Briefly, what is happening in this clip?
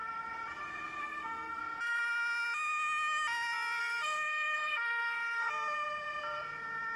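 German two-tone emergency sirens (Martinshorn) on ambulances passing with blue lights, switching evenly between a high and a low tone.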